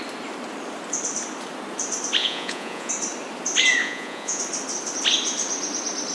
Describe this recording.
Ambience of the jungle in Misiones during the day. I´m on a path near Salto Horacio, in the sorroundings of Parque Provincial Saltos del Moconá.